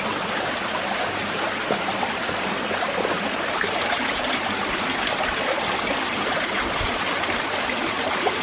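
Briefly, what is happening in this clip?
Steady rush of running water from a small stream.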